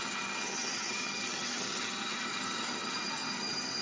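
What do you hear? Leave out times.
Wood-cutting bandsaw running with a steady hum and whine while its blade cuts a long curve through a wooden board.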